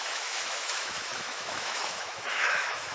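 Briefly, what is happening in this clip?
River current running over rocks, a steady rushing hiss.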